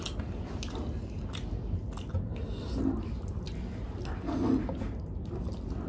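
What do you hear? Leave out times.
Close-up chewing and mouth sounds of people eating rice and curry with their hands, with many small clicks of fingers and food on steel plates. A few brief louder mouth sounds stand out.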